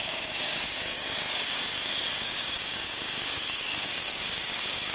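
Panavia Tornado's twin RB199 turbofan engines running at taxi power: a steady high whine over a constant rushing noise.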